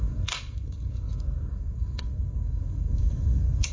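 Swiss Army knife tools snapping against their backsprings as they are folded and opened: two sharp clicks, about half a second in and near the end, with a fainter click in between, over a low steady rumble.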